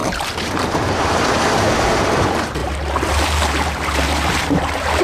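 Boots wading and splashing through shallow river water at the muddy bank. A low steady rumble comes in about two and a half seconds in.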